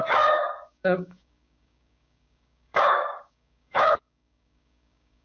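A pet dog barking about five times, with short gaps of silence between the barks, heard over a remote video-call link.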